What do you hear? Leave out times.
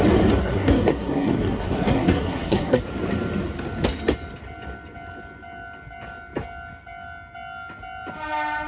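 Level-crossing alarm ringing steadily as a Meitetsu electric train approaches and passes.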